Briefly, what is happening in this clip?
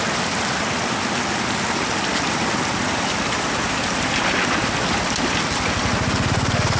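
Shallow floodwater running steadily over the ground in an even rush.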